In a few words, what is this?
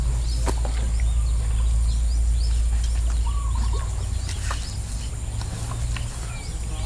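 bird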